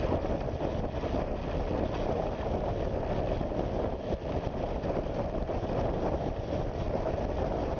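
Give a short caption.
A UTV driving steadily along a dirt trail: a continuous, even run of engine and tyre noise, with wind on the camera microphone.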